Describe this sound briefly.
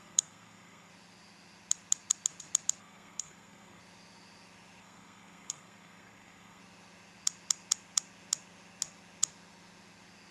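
About two dozen sharp clicks of on-screen buttons being pressed to nudge an image a pixel at a time. Some are single, and some come in quick runs of four to six, over a faint steady hum.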